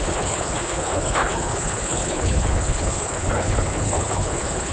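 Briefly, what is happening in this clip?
Steady, high-pitched chirring of insects that runs without a break, with a few faint taps of utensils.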